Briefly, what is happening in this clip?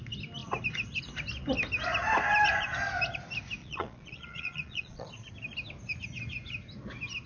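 Aseel chicks peeping rapidly and almost without pause, high-pitched.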